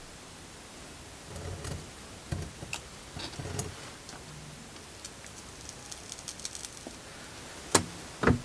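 Workbench handling noises: scattered soft knocks and light clicks as tools and a small pouring pot are moved about. There is a quick run of ticks about five and a half seconds in and two sharper knocks near the end.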